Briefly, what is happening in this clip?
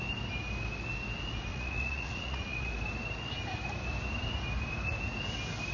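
City street traffic rumble from the road beside a pedestrian promenade.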